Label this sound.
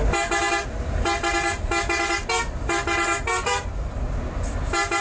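vehicle horn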